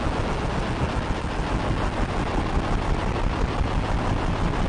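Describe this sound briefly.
JPT 50 W fiber laser marker engraving a brass dog tag at high power: the beam burns into the brass with a loud, rapid, continuous crackling.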